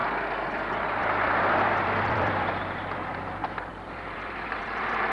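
Jeep engine running as it drives along a forest track. The noise dips about three and a half seconds in and swells again near the end.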